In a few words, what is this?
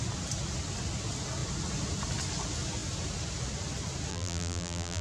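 ambient noise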